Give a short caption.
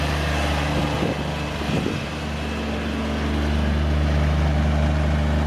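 Kubota D1305 1.3 L three-cylinder diesel engine of a Kubota ZD331 zero-turn mower running steadily.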